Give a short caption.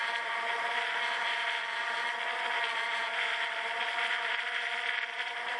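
Quadcopter drone's electric motors and propellers whirring steadily in flight, a loud buzz of several steady tones over a hiss, heard up close from a camera slung beneath the drone.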